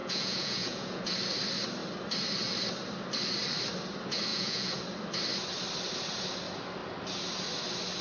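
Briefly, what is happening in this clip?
CNC compression spring coiling machine running: a steady low hum under a high hiss that cuts in and out with each cycle.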